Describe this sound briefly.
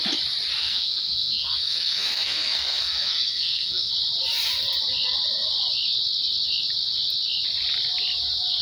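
Night insects, crickets, trilling in a steady, faint, high-pitched chorus.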